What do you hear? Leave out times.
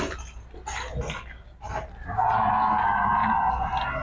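Murrah buffalo lowing.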